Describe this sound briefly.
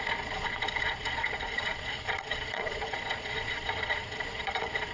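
Mountain bike rolling over grass, heard from a camera clamped to the front fork.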